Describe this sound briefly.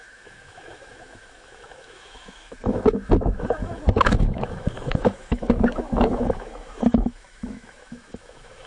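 Scuba regulator exhaust bubbles heard underwater.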